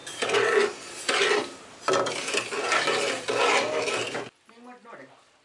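Flat metal spatula scraping and stirring around a metal kadai of sugar and water heating into syrup, in several rasping strokes that stop abruptly near the end.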